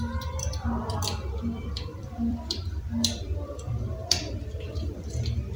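Irregular small clicks and taps of hands fitting parts back onto a refrigerator compressor's terminals, over a low steady hum.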